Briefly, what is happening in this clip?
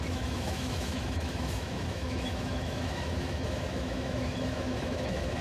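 A CSX mixed freight train's tank cars rolling past at close range: a steady rumble of steel wheels on the rails, heaviest in the low end, with a few faint clicks.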